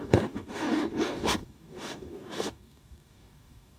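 A plastic-wrapped bicycle crankset being pulled out of its box packaging: several scraping, rustling swishes of plastic and cardboard over about three seconds.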